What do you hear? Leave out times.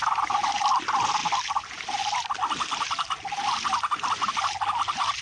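Rail (tikling) calls.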